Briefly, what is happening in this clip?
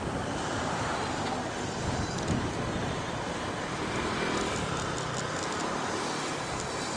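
Street traffic noise heard from a moving vehicle.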